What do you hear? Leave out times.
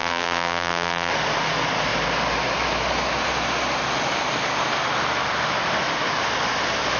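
Floodwater rushing across a road as cars drive through it, their tyres throwing up spray, over a steady low engine hum.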